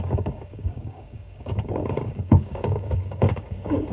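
Hands handling a cardboard toy box: irregular taps, scrapes and rustles, with one sharper knock about two and a half seconds in.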